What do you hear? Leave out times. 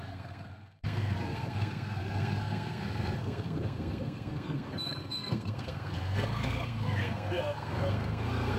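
Motorcycle tricycle engine running steadily, heard from inside the sidecar while riding.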